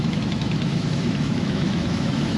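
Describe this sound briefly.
Car engines running, a steady low rumble.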